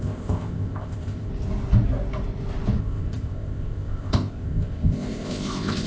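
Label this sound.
water tap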